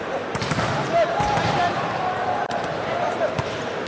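Several sharp thuds of a volleyball being hit and bouncing on the court, under a steady background of crowd voices, one voice drawn out through the middle.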